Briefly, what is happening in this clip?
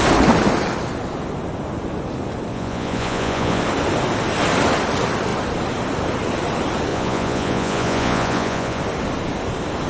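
Surf breaking on a beach.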